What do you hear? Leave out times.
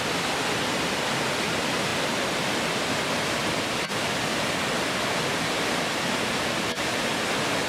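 Provo River Falls: a river waterfall pouring over stepped sandstone ledges into a pool, a loud steady rush of falling and splashing water.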